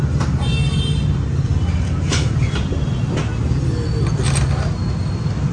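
Steady low rumble of vehicle noise, with a few sharp clicks and taps of metal parts as the motorcycle's front brake caliper and pads are handled and fitted.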